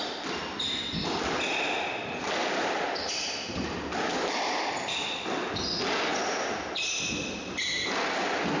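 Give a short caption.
Squash rally: the ball struck by rackets and smacking off the court walls again and again, each hit echoing in the enclosed court, with short high squeaks of shoes on the wooden floor.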